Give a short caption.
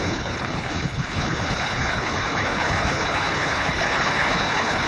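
Ocean surf breaking and washing up a pebble beach, a steady rush that swells and eases as the waves come in. Wind buffets the microphone with a low, uneven rumble.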